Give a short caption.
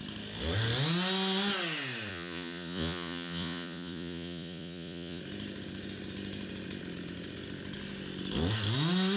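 Stihl two-stroke chainsaw limbing a fallen white pine.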